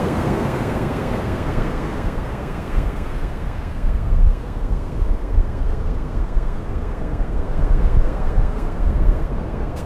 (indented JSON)
{
  "title": "Taitung City, Taiwan - Sound of the waves",
  "date": "2014-01-16 11:30:00",
  "description": "At the beach, Sound of the waves, Zoom H6 M/S, Rode NT4",
  "latitude": "22.75",
  "longitude": "121.16",
  "timezone": "Asia/Taipei"
}